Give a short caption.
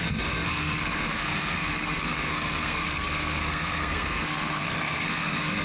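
Engine and propeller of an Xcitor powered paraglider trike running steadily in flight, a constant drone with wind rushing over the microphone.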